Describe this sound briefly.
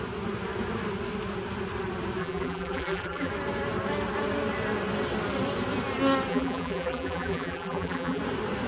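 Honey bees buzzing steadily at the entrance of a nucleus hive as they fly in and out.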